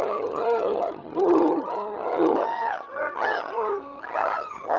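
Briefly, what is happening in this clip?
A large chorus of harnessed sled dogs barking, yipping and howling over one another without a break, the clamour of teams straining to run while they wait to start.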